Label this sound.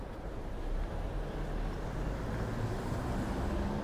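traffic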